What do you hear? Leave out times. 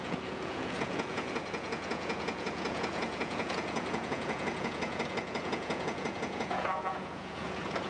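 Large Cat hydraulic excavator's diesel engine running under load, with a continuous clatter and grinding of broken concrete rubble being scooped and dropped into a tipper truck's steel body.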